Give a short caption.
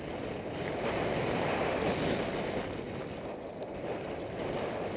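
Mountain bike descending a grassy dirt trail: wind rushing over the microphone with the hiss of tyres rolling on the track.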